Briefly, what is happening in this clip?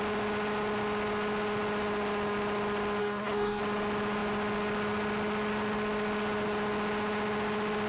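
Thunder Tiger Raptor radio-controlled helicopter in flight, its small glow-fuel engine and wooden-bladed rotor running steadily at close range, heard from a camera on the airframe.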